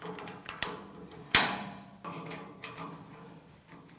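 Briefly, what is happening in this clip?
Adjustable spanner working a compression fitting as a pressure-test hose is undone from copper pipework: a few sharp metallic clicks and clinks.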